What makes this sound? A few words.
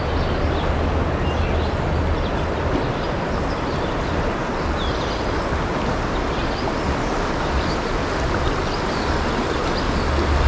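stream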